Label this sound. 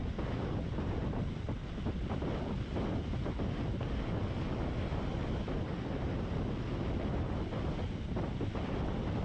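wind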